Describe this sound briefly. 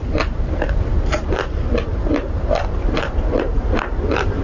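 Close-miked chewing of uncooked basmati rice grains.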